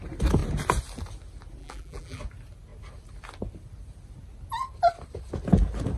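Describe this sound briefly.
Young sighthound puppies making faint little yips and whimpers. The sounds come a few at a time.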